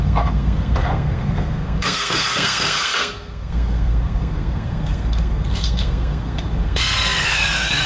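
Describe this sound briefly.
Cordless drill with a concrete bit boring pilot holes into a stucco wall.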